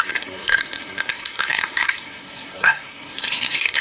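Liquid gelatin being poured into glasses, with small trickling splashes. One sharp clink of glass rings briefly about three seconds in.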